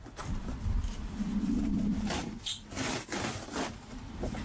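Cardboard box flaps and plastic packing rustling and knocking as a child's bike with training wheels is pulled out of its shipping box, with a brief low hum about one and a half seconds in.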